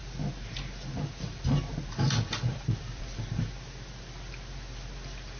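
Light knocks, clicks and rustles of a computer power supply's circuit board and its wiring being handled and lifted out of its metal case, clustered in the first half or so, over a faint steady low hum.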